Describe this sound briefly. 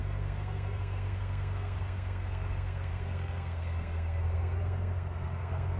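Long-tail boat's engine running steadily under way, a constant low drone with an even rush of water and wind noise over it.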